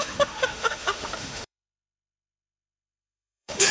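A person laughing in quick repeated bursts, then the sound drops out completely for about two seconds before a sudden loud burst near the end.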